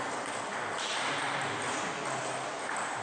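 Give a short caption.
Table tennis balls clicking off paddles and tables in quick rallies, with background chatter from people in the hall.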